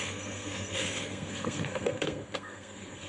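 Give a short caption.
Sharp knocks and clicks from a plastic plate being handled and an electric rice cooker's lid being unlatched and opened.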